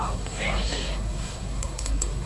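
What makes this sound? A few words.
whisper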